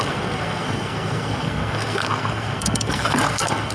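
Water splashing as a bass is released over the side of a boat, a few sharp splashes and drips in the second half, over a steady low hum.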